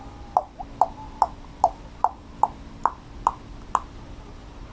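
A run of about ten short, sharp pops, evenly spaced at roughly two a second, stopping about four seconds in.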